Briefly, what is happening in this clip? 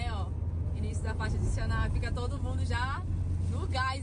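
Steady low road and engine rumble inside a moving car's cabin on a highway, with a voice running over it through most of the stretch.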